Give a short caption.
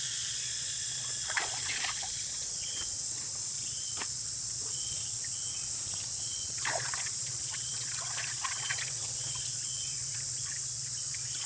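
Water splashing and trickling as leafy greens are swished and rinsed by hand in a shallow stream.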